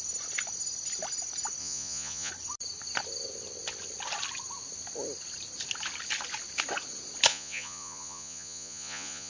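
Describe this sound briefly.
Bare feet wading through a shallow, muddy stream: water splashing and trickling around the legs.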